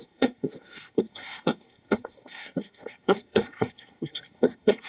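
Dry-erase marker writing on a whiteboard: a quick run of sharp taps from the felt tip, about three a second, mixed with short swishing strokes as letters are drawn.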